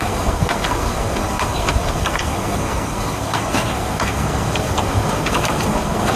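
Scattered light clicks and ticks at irregular intervals as a steel coat-hanger hook and wiring harness are fished under a motorcycle's fuel tank, knocking against the tank and bodywork, over a faint steady low background noise.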